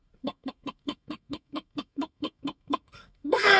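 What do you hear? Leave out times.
A man imitating a hen's egg-laying cackle with his voice.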